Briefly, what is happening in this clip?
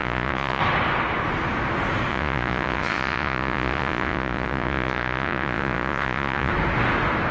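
Ice hockey rink during play.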